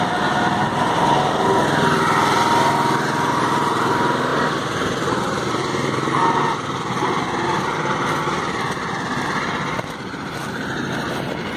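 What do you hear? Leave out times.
Road traffic: motor vehicles passing on the road, a steady wash of engine and road noise with engine notes rising and falling as they go by.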